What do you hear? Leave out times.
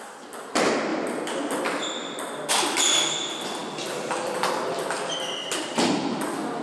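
Table tennis rally: the ball clicks sharply and rapidly off the table and the rubber-faced paddles in an irregular back-and-forth.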